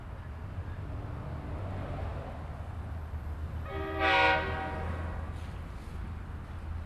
Duncan, B.C. - VIA Rail Train, Duncan station
VIA passenger train stops in Duncan on its way from Courtenay to Victoria. Binaural recording.
17 January 2010, ~22:00